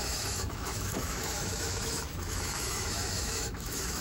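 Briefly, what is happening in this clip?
Small joint motors of a walking bipedal robot whirring in short, evenly repeated bursts as its legs and arms move, with an occasional light knock.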